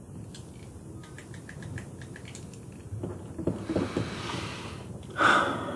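A person's breath close to the microphone: a few small clicks, a rushing breath about three seconds in, and a louder, sharper one about five and a half seconds in that fades out.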